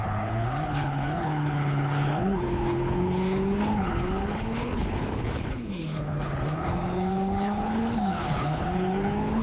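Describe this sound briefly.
Turbocharged drift car's engine revving up and down in repeated swells while the car is drifted, with tyres squealing, heard from inside the cabin.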